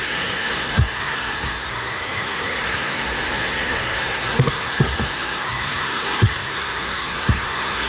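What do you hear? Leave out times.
Shop vac running steadily, its hose and wand sucking over a car's floor carpet, with scattered sharp clicks and knocks throughout.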